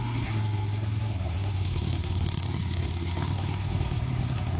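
Motorcycle engines running steadily, as a Harley-Davidson touring bike's V-twin pulls away from a standstill.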